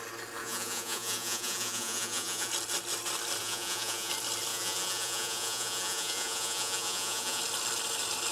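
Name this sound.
blender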